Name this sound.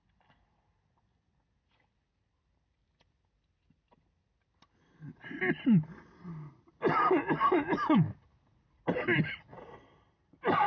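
cough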